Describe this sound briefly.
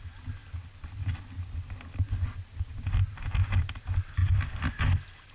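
Water slapping and sloshing against the hull of a floating personal watercraft in irregular bursts.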